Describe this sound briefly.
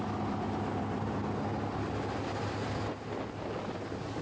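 Charter fishing boat under way at speed: its engines droning steadily under the rush of water and wind.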